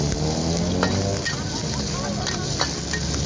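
Diced onion sizzling in hot oil in a wok while a metal spatula stirs it, scraping and clinking against the wok's iron side every half second or so from about a second in.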